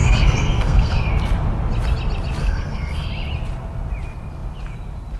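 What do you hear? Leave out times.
Birds chirping in short, scattered calls over a low outdoor background noise, the whole steadily fading out.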